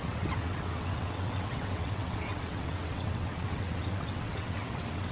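Steady, high-pitched trilling of an insect chorus (crickets or cicadas), unbroken throughout, over a low steady hum, with a few faint short chirps.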